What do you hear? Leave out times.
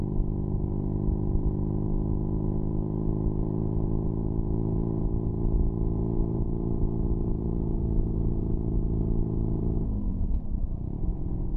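BMW R nineT Pure's boxer twin through a Competition Werkes exhaust with a 1.5-inch dB killer, pulling in gear with a slowly rising pitch.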